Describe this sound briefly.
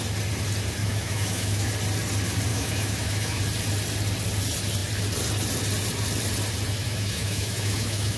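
Tap water running steadily and splashing onto hands and squid tentacles in a plastic colander as they are rubbed clean, over a steady low hum.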